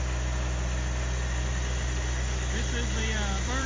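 Diesel engine of a 47-horsepower Branson tractor running steadily, a low, even hum.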